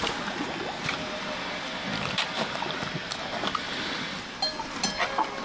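Water buffalo wading in a shallow muddy pool, their hooves sloshing and splashing in the water, with scattered light clicks and knocks.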